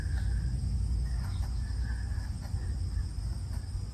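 Steady high-pitched chorus of insects over a constant low rumble.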